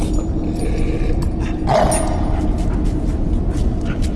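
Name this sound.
dog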